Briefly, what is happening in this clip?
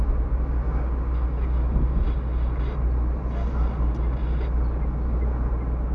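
Car driving, heard from inside the cabin: a steady low drone of engine and tyres on the road.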